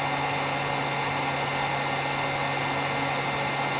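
Heat gun on its low setting blowing a steady stream of hot air with a faint hum underneath, heating a surface-mount IC on a circuit board until its solder melts so the chip can be lifted off.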